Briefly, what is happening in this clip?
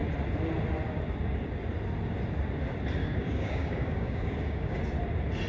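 Steady low rumble inside a parked airliner's cabin at the gate.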